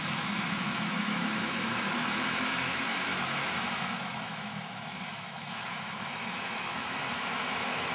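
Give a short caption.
Several racing kart engines running together in a dense, overlapping buzz.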